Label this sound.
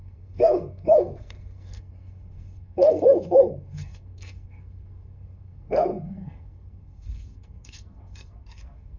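dog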